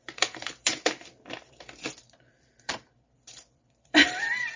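A small wrapped gift package being unwrapped by hand: a string of short, irregular crinkling and tearing sounds from its wrapping. Near the end a brief wordless vocal exclamation.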